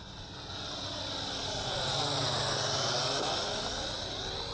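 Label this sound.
drone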